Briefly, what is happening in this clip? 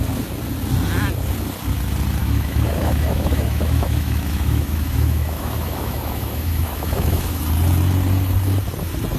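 A motorcycle engine running on a rough dirt road, with heavy wind rumble on the phone's microphone. The low rumble weakens and comes back a few times.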